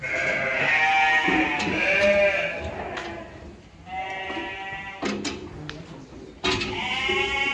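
Goats bleating: three long, wavering calls, the first the longest and loudest, another about four seconds in, and a third near the end.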